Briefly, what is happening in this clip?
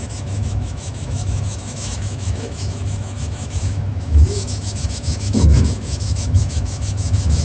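A damp cloth scrubbed back and forth against a painted wall in fast strokes, wiping off crayon marks. A few dull thumps break through.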